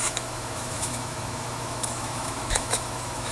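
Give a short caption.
Hand-stitching: a needle and thread drawn through cloth and paper.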